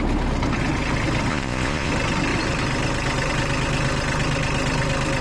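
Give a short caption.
Kubota Bulltra B1-16 compact tractor's diesel engine running steadily.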